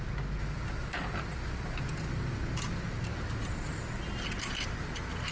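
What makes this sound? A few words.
metal parts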